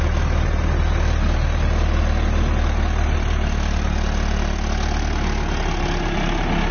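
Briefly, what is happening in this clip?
Indo Farm 3055 NV 55 hp diesel tractor engine running under heavy load while hauling a fully loaded trolley.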